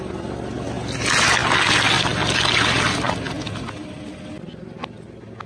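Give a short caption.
A car tyre rolling over and crushing small objects.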